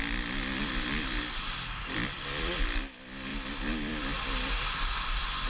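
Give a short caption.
Motocross bike engine, heard from the rider's helmet camera, revving hard out of corners and over the track, its pitch climbing again and again and falling off between runs as the throttle is opened and shut.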